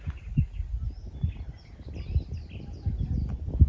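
Small birds chirping, many short high calls scattered through the first couple of seconds, over an uneven low rumble of wind on the microphone.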